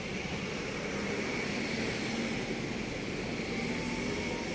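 Steady motor-vehicle noise: an even, constant rush with a faint low hum underneath.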